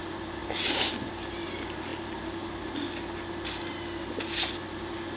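A person slurping spaghetti off a fork: three quick slurps, about a second in, a weaker one past the middle and the loudest shortly after.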